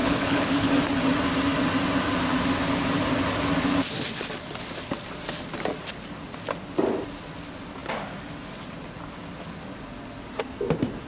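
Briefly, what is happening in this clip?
Restaurant kitchen sounds.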